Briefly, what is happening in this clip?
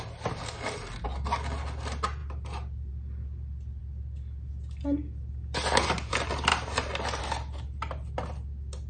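Coffee scoop scraping and tapping as ground coffee is spooned into a coffee maker's brew basket, in bursts of clicking and scraping separated by short pauses.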